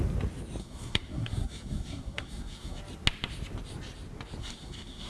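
Chalk writing on a chalkboard: faint, irregular taps and scratches of the chalk as words are written.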